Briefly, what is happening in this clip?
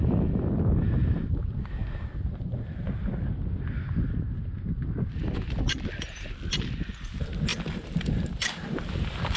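Wind buffeting the microphone in a low, continuous rumble.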